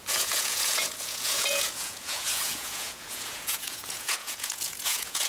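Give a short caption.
Irregular crunching, rustling and knocks of rubble and junk being handled and trodden on.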